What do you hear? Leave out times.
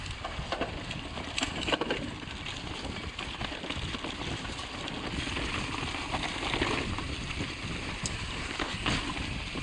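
Mountain bike being ridden over a wet, muddy trail: steady wind buffeting on the camera's microphone with the low rush of tyres through mud and wet leaves, and frequent small rattles and knocks from the bike over bumps.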